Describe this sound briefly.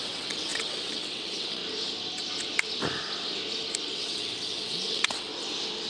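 Small birds chirping continuously over a steady low hum, with a few sharp clicks.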